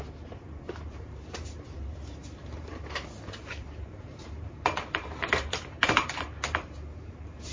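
Plastic clicks and knocks of a Mamakiddies high chair's food tray being handled and fitted onto the back of the chair's frame, with a quick run of sharper clicks about four and a half to six and a half seconds in. A steady low hum runs underneath.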